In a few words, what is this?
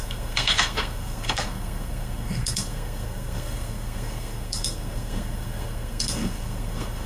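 computer mouse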